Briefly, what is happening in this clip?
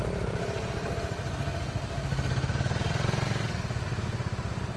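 Motorcycle engines.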